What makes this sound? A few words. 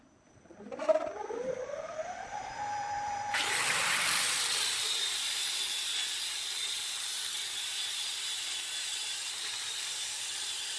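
angle grinder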